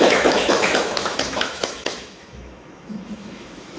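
A small audience clapping, thinning out to a few last separate claps and stopping about two seconds in.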